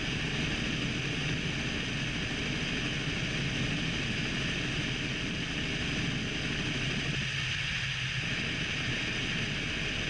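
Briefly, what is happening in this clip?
Helicopter in flight, its engine and rotor making a loud, steady drone.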